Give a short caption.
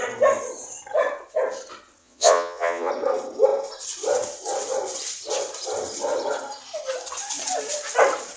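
Several dogs barking and yipping in short repeated outbursts as they play-fight.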